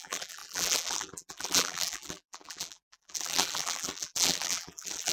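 Plastic packaging of a diamond painting kit crinkling as it is handled, in several rustling bursts with short pauses, the longest pause about three seconds in.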